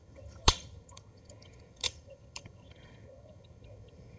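Cooked crab leg shell cracked apart by hand: one sharp, loud snap about half a second in, a second crack about a second and a half later, then a softer click of shell.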